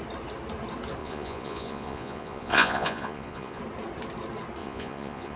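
Fresh green pea pods being shelled by hand, with the peas dropping into an enamel bowl in faint ticks, and a louder short crackle about two and a half seconds in.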